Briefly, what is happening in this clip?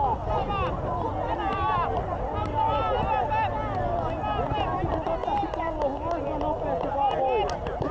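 Young players' voices shouting and calling over one another across a football pitch, high-pitched and with no clear words.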